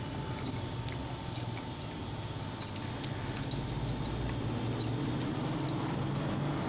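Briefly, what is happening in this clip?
Cutaway motorcycle engine training model turning over slowly.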